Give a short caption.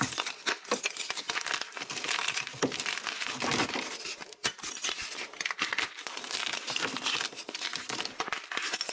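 Hard pink-dyed gym chalk blocks crushed and crumbled in bare hands, giving dense crunching and crackling as the pieces snap apart.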